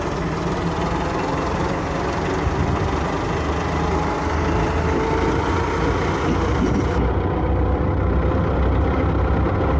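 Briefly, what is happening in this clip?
Massey Ferguson 385 tractor's four-cylinder diesel engine running steadily with a heavy rumble.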